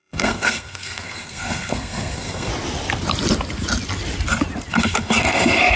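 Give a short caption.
A person eating close to the microphone: quiet chewing and crunching.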